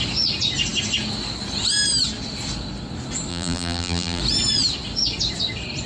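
Birds chirping: many quick high chirps, with two louder arched calls about one and a half and four seconds in, over a steady high-pitched tone.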